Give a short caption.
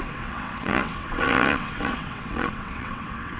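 Yamaha YZ250F four-stroke single-cylinder motocross engine heard onboard, revving up and down as the bike is ridden around the dirt track.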